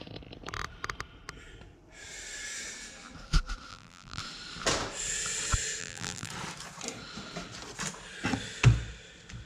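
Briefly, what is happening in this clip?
Cardboard boxes and paper card tags being handled and rummaged through: rustling paper and cardboard.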